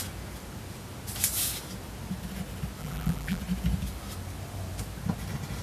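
A paper drilling template rustling as it is slid and pressed flat against a wooden cabinet wall, with a pen scratching marks through it. Soft knocks come from handling in the middle, and small clicks near the end.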